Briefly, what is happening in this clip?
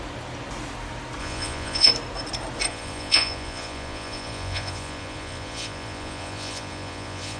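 Scattered metallic clinks and taps of steel hub parts and studs being handled and set down on a truck's front wheel hub, a few sharp ones standing out, over a faint steady background hum.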